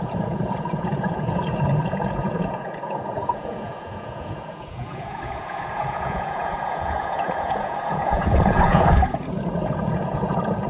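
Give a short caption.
Scuba diver's regulator breathing underwater.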